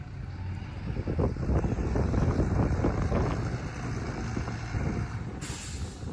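Bus diesel engine running with a heavy low rumble. A short air-brake hiss comes in near the end.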